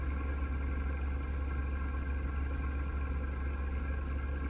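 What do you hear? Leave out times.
Heavy farm machine's engine running at a steady speed: a constant low drone with a steady whine above it.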